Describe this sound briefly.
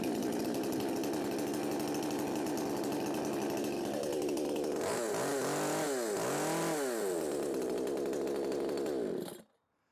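Brand-new Bu-Ko 65cc two-stroke petrol chainsaw being pull-started: a short burst.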